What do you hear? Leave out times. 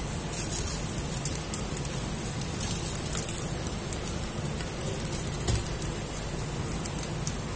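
Steady soft sizzling of egg-soaked pathiri layers and chicken filling frying in a kadai on a low gas flame.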